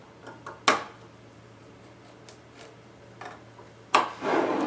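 Hands fitting a timing belt around the pulleys and shafts of a metal gantry, with parts handled along the way. There is a sharp click about a second in and a few faint ticks, then near the end another sharp click and a brief rubbing noise.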